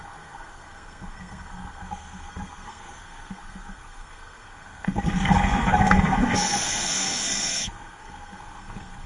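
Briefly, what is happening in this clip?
Scuba diver breathing through a regulator underwater.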